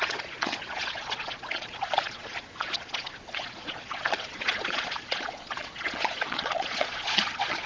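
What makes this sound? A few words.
dog drinking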